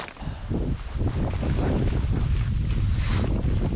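Wind buffeting the microphone: a steady low rumble that swells about half a second in.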